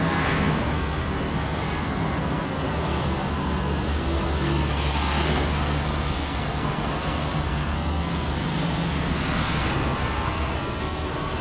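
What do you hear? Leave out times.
A procession of large diesel farm tractors driving past one after another at close range, their engines a deep, continuous drone.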